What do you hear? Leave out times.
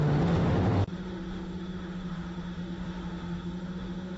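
Quadcopter motors and propellers heard from the onboard camera: a loud wind-buffeted run with a motor whine that drops in pitch and wavers.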